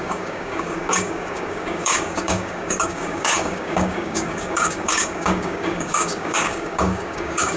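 Stiff maida dough being kneaded by hand in a stainless steel bowl: irregular knocks and slaps of dough and hands against the bowl, roughly two a second, with light metallic clinks. A steady low hum runs underneath.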